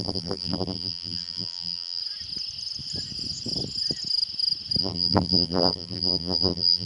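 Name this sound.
insect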